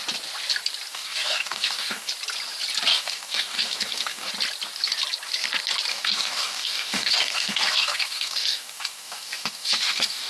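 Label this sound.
water splashing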